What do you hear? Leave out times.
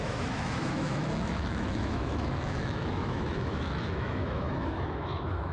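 Twin-engine Boeing F/A-18 Super Hornet jet making a low photo pass overhead: loud jet engine noise that fills the air, its pitch shifting as the jet goes by.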